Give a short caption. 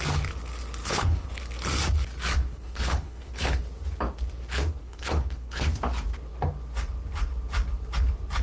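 Chef's knives chopping garlic chives and green onion on wooden cutting boards.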